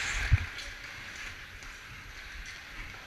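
Ice skate blades scraping and carving on the rink ice, with a short sharp hiss of a skate digging in shortly after the start and a dull thump about half a second in.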